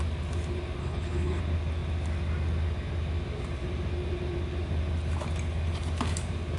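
A steady low hum, with a few faint crackles and a couple of sharp ticks near the end as a cellophane-wrapped box is turned in the hands.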